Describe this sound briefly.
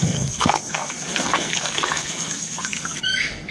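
Muddy water sloshing and splashing as hands dig through the mud for lokan clams.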